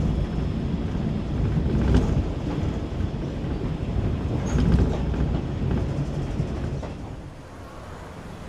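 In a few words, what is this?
train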